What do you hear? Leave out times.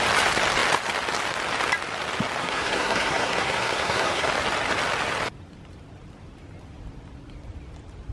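Heavy rain falling in a steady hiss.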